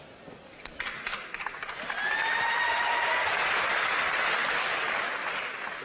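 Theatre audience applauding, swelling about one and a half seconds in and dying away toward the end.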